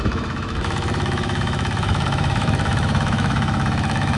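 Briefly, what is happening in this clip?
Kubota two-wheel walking tractor's single-cylinder diesel engine chugging steadily while it hauls a loaded rice trailer through mud.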